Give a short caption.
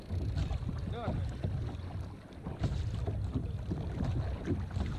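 Wind buffeting a camera microphone at sea: a loud, uneven low rumble with scattered short clicks and knocks.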